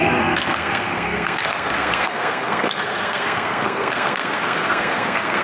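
Ice hockey play heard from the stands: skates scraping the ice and sharp clacks of sticks on the puck over a steady rink hiss. A held tone cuts off about half a second in.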